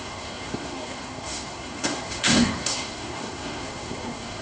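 Whiteboard duster wiping a whiteboard: faint rubbing strokes, with a sharp knock against the board about two seconds in and a smaller one near the end.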